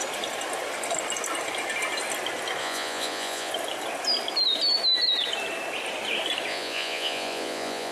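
Water poured from an aluminium pot into the boiler reservoir of an Atomic espresso maker, a quiet steady trickle. About halfway through, a bird calls with a short run of falling high notes.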